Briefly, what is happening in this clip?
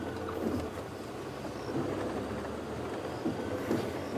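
Safari game-drive vehicle's engine running steadily as it creeps along behind a walking leopard, with a few sharp clicks and knocks.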